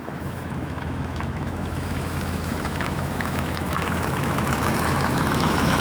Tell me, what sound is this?
Soundscapes > Urban
voice 14-11-2025 14 car
CarInTampere, vehicle, Car